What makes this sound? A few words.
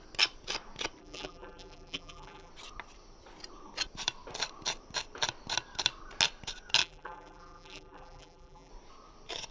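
knife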